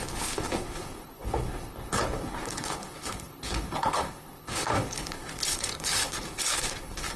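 Hobby box and foil-wrapped trading card packs being handled: cardboard flaps opened and wrappers crinkling and tearing, heard as an irregular run of sharp rustles and clicks, with a few louder ones past the middle.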